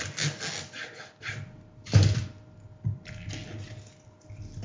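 Plastic shrink-wrap on a boxed card set being slit with a knife and pulled off: irregular crinkling and scraping, with a louder scrape and knock about two seconds in.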